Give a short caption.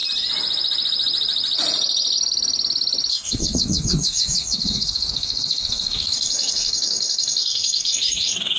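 Spanish Timbrado canaries singing.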